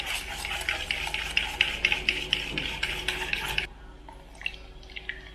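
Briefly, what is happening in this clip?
Milk being stirred briskly with a metal utensil in a stainless steel bowl, a fast run of clinking strokes against the bowl to dissolve milk powder.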